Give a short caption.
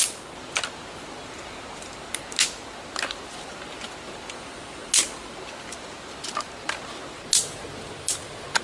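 Dry sticks snapping and clacking against river stones as they are broken and moved by hand: a string of about twenty short, sharp cracks at irregular intervals.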